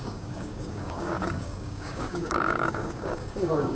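Indistinct voices of people milling about and talking in a hall, with one brief, louder harsh noise about two and a half seconds in.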